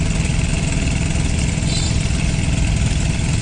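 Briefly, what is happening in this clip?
Small engine of an outrigger fishing canoe idling.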